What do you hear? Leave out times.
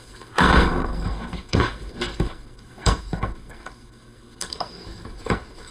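Hands handling and rummaging in a plastic storage container: scattered knocks and clicks.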